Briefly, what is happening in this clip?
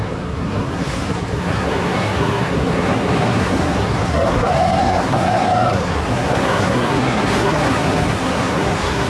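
Steady rush of rushing water, like a river running through rapids.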